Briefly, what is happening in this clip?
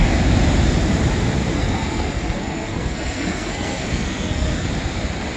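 Ocean surf breaking and washing over shoreline boulders.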